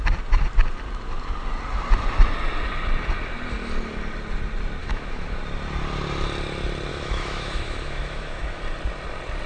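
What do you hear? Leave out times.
Wind rumbling on an action camera's microphone during a bicycle ride.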